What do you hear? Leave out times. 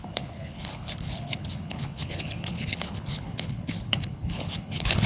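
Rustling and crackling as hands work potting soil and the plastic sheet under it, with scattered small clicks.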